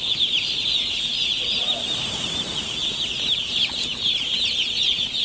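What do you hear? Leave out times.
Thousands of young chicks peeping all at once, a dense, steady chorus of short, high cheeps.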